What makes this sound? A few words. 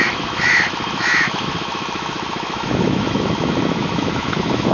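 engine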